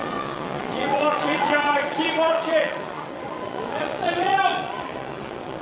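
Men's voices: spectators talking and calling out at a football match, over a steady background haze of the ground.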